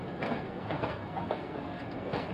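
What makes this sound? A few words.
train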